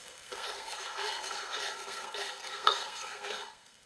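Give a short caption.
A metal spatula stirring and scraping through coconut-milk curry simmering and sizzling in a wok.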